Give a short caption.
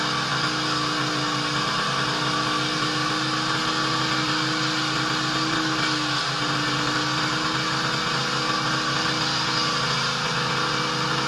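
Pressure washer running steadily under load, its engine hum drifting slightly in pitch over a constant hiss.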